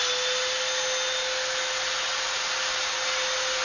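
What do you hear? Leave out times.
Die grinder with a grinding burr running at a steady high-speed whine, radiusing the sharp-edged oil hole of an engine's rear main bearing cap.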